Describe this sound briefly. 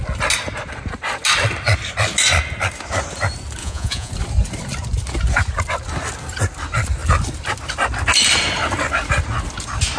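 American Bully dogs in kennels barking and whining, with several loud barks spread through.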